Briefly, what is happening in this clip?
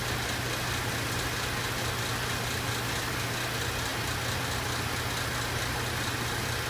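Steady machinery drone of lab equipment and ventilation: a strong low hum over an even rushing air noise.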